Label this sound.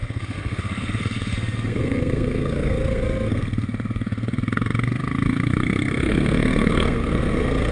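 quad bike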